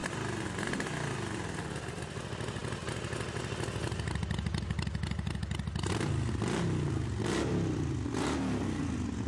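Harley-Davidson Sportster Forty-Eight's 1200 cc air-cooled V-twin, with a new exhaust system, running and being revved. About five and a half seconds in come four quick throttle blips, the revs falling back after each one.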